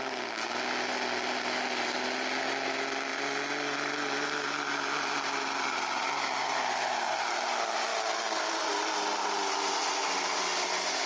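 Altered semi truck's diesel engine running at full power under heavy load as it drags a weight-transfer pulling sled, blowing black smoke from its stacks. The engine note dips about half a second in, then holds fairly steady with slight wavering.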